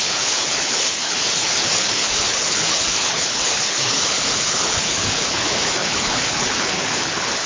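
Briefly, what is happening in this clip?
Waterfall and a rocky mountain stream: loud, steady rushing of falling and tumbling water.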